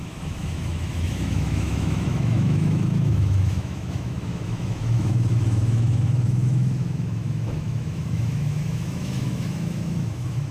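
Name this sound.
vehicle engine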